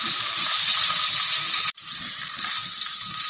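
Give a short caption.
Fish frying in hot oil in a wok over a gas burner: a continuous sizzle.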